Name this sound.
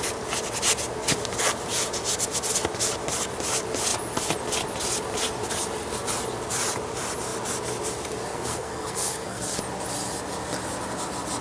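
applicator pad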